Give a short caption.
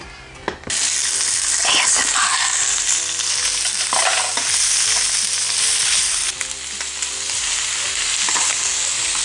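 Strips of Spam frying in a little oil in a nonstick pan: a steady sizzle with scattered pops and crackles.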